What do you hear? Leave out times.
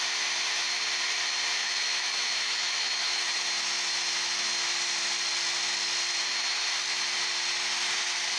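Work Sharp Ken Onion Edition belt sharpener running steadily, with a chisel's steel being ground against its abrasive belt: a continuous hiss over a steady motor hum, its tone shifting slightly a couple of times.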